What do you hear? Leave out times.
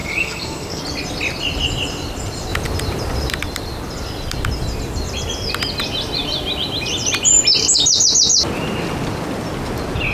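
Woodland songbirds singing, several short phrases and repeated notes coming and going.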